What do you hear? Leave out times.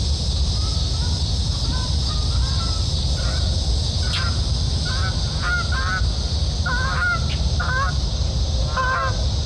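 Birds calling in a loose series of short, repeated calls.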